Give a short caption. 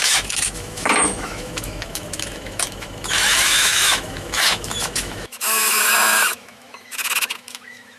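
Wooden planter panels and loose parts handled on a workbench.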